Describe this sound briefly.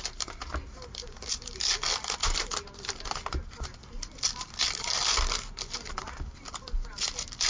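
Foil trading-card packs (2021 Donruss Football hobby) being torn open and their wrappers crinkled, in irregular clusters of tearing and crackling, with a few dull knocks of handling.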